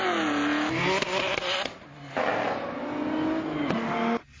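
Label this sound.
car engine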